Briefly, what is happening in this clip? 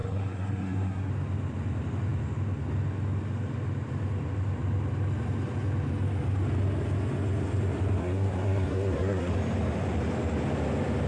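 Hitachi diesel-electric locomotive's engine running with a steady low hum, growing gradually louder as it hauls a passenger train out of the station.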